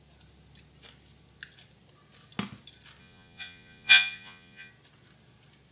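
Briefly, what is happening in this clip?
Chopsticks tapping and clicking against a ceramic bowl.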